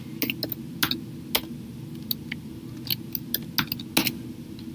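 Computer keyboard typing: about a dozen light, irregular keystrokes as a short answer is entered.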